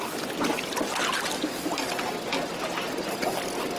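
Water sloshing and splashing around a small fishing boat as a hooked fish thrashes at the surface, with a few light clicks, the loudest about a second in.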